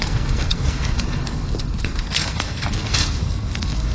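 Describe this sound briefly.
Brush pile fire crackling with sharp pops, with wind rumbling on the microphone.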